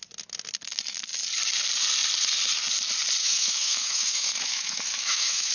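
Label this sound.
frying fish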